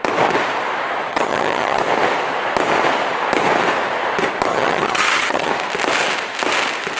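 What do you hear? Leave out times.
Monkey Madness consumer fireworks compound box firing a rapid sequence of shots.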